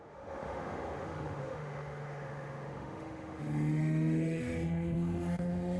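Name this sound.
car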